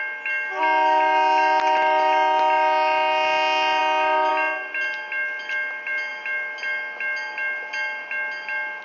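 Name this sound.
train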